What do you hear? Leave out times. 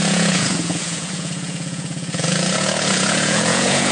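Three-wheeled ATC engine running and revving as it churns through deep, mucky creek mud.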